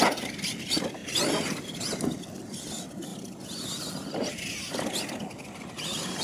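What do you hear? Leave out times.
Radio-controlled monster truck driving on dirt: its motor and drivetrain whine up and down in pitch with the throttle, over the crunch and scrabble of the tyres, with a few sharp knocks.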